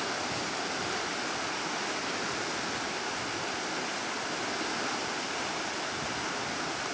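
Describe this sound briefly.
White-water river rapids rushing steadily over rocks, close by.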